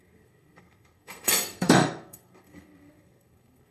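Metal BBQ skewers clattering against a steel tray and bowl: two sharp metallic clinks close together about one and a half seconds in, the second ringing briefly.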